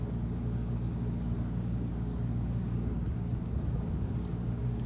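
Steady low machine hum with a few faint, light ticks about a second in.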